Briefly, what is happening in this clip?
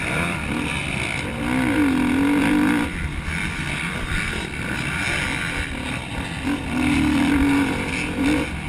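Motocross dirt bike engine at race pace, revving up and backing off again and again as the rider works the throttle and gears, under a steady rush of wind on the helmet-mounted camera.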